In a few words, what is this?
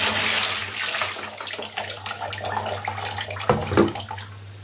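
pouring water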